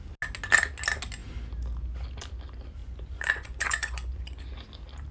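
Metal knife clinking and scraping against a small glass jam jar, in two short clusters of clicks, about half a second in and again around three seconds in.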